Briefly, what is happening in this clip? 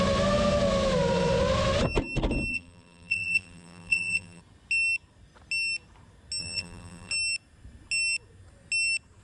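GEPRC Mark 5 FPV quadcopter's motors whining, the pitch wavering with throttle.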